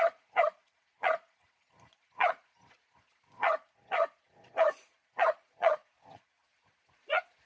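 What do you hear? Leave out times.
Hunting dog barking over and over, about a dozen sharp barks at uneven gaps.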